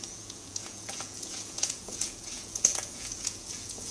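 Sliced shallots and curry leaves frying in hot coconut oil: a steady light sizzle with irregular sharp crackles and pops as the curry leaves burst in the oil, and a wooden spatula stirring.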